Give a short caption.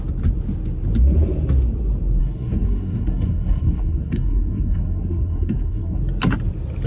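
Inside a moving car's cabin: a steady low rumble of engine and road noise.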